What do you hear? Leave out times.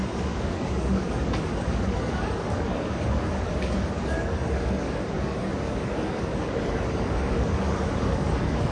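Busy city-street ambience: steady road traffic with cars passing, and passers-by talking in the background.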